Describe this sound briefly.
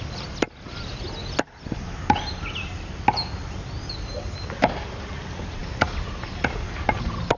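Knife chopping on a wooden board.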